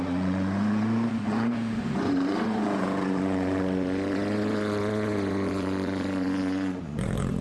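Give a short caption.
Toyota Hilux pickup's engine revving hard and holding high revs as the rear wheels spin through donuts in the snow.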